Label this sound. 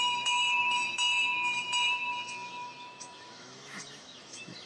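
hand bell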